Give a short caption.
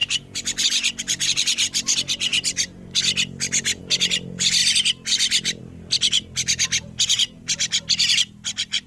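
Two young crested mynas calling over and over in short, rapid bursts as they feed.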